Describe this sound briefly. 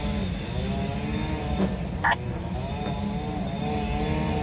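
Loaded autorack cars of a freight train rolling past: a steady rumble of wheels on rail.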